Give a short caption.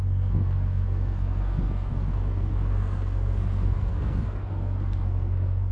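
A steady low mechanical hum that stays even throughout.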